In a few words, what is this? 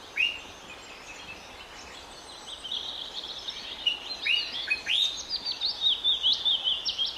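birds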